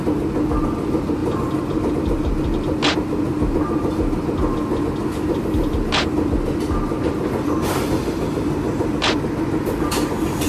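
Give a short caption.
1944 PCC streetcar standing still with its equipment giving a steady low hum and rumble.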